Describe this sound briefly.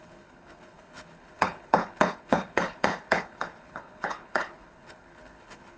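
Kitchen utensil knocking against a dish.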